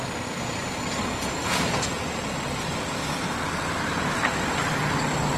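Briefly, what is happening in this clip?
Garbage truck collecting yard waste, its diesel engine running steadily, with a few brief hisses and knocks from the truck at work.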